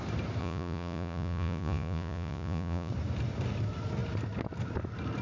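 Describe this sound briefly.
Roller coaster train running along the track.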